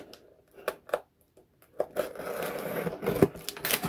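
Packing tape being peeled off a small cardboard box and the cardboard pulled open: a few sharp clicks, a short quiet pause, then about two seconds of scratchy rustling and crackling with sharp clicks.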